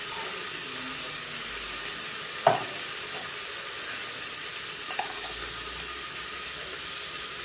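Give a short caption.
Steady sizzling hiss of food cooking on the stove.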